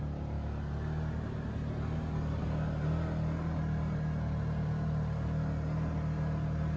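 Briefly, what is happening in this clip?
Off-road vehicle engine running steadily under throttle.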